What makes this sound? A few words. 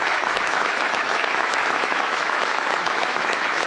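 applause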